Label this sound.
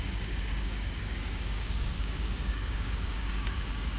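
background noise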